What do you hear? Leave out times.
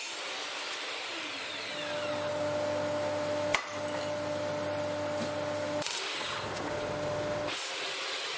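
Table saw running and crosscutting Jarrah hardwood boards to length, over the steady rush of a dust collector.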